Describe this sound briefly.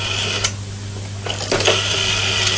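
Telephone sounds as a call is placed: two bursts of tone, each starting and ending with a click.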